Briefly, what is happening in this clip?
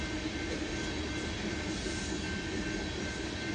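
Loaded freight cars of a rock train rolling past a grade crossing: a steady, loud rumble and rattle of wheels on the rails.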